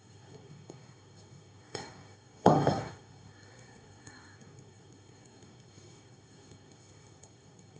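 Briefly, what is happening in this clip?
Stainless-steel mesh strainer knocked while flour is poured into it and sifted into a bowl.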